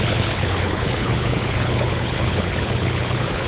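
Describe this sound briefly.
Avro Lancaster bomber's Rolls-Royce Merlin V12 piston engines running steadily on the ground during a static engine run.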